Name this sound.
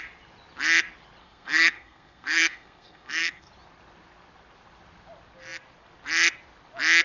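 duck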